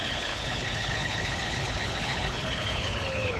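Power drill motor spinning a paint-covered canvas: a steady whine that drops in pitch near the end as the drill slows down.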